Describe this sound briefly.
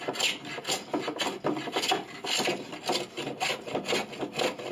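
A freshly sharpened hand plane shaving down tough old maple pinblock wood in rapid, rough scraping strokes.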